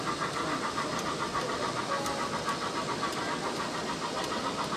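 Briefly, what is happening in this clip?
Model train running on a layout: a steady, fast mechanical pulsing over constant background noise, with a few faint clicks.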